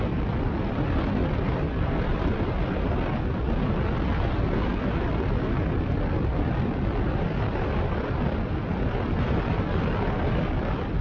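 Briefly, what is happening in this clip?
Steady rush of wind and tyre noise heard inside a moving Mahindra Scorpio.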